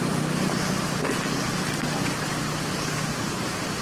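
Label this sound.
ambience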